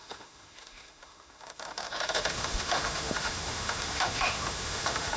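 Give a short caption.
Barefoot steps onto a platform of loose bamboo poles.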